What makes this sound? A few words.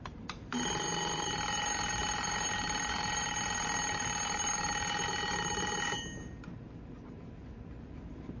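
alarm clock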